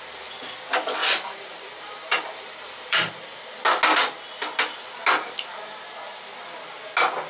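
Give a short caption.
A gas stove burner being lit and a frying pan set on it.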